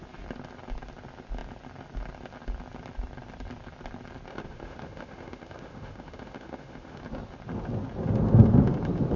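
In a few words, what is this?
thunderstorm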